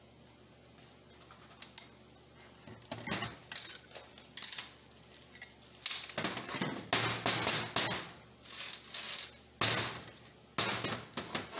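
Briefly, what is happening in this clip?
Metal parts of a 4T40E automatic transmission clanking and clattering on a workbench as it is taken apart, including its aluminum valve body. The clatter comes in irregular spells with quieter gaps between.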